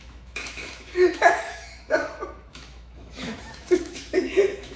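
A man and a woman laughing in short bursts.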